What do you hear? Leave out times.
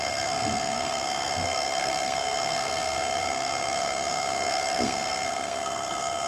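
Laptop background noise: a steady electrical hum and whine made of several fixed tones over a hiss, with a few faint brief taps.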